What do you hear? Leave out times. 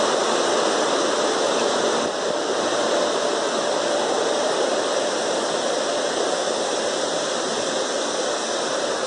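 InterCity 125 high-speed train's Mark 3 coaches rolling past the platform as the train slows to stop, with a steady rushing of wheels on rail and a faint tone that comes and goes.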